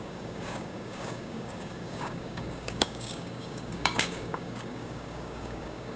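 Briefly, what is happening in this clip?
Aluminium chiffon cake tube pans clinking and knocking as they are handled and the cakes are worked out of them: scattered sharp knocks.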